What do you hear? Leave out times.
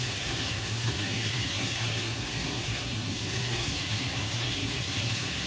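Pork belly, onions and tomatoes sizzling in a frying pan while a wooden spatula stirs them, with a few light clicks of the spatula against the pan. A steady low hum runs underneath.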